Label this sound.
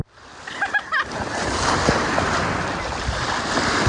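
waves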